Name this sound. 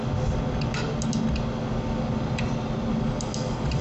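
computer keyboard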